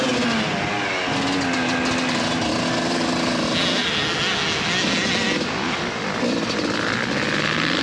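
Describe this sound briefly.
Suzuki RM250 two-stroke single-cylinder motocross engine under load, its note rising and falling over and over as the throttle is opened and closed and the gears change.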